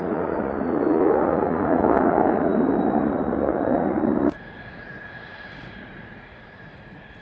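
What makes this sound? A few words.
jet engine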